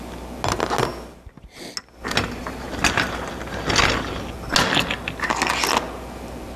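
Metal tools and headset parts being handled on a workbench: irregular clicks, clinks and short rattles, with a brief near-silent gap about one and a half seconds in and one sharp click about four and a half seconds in.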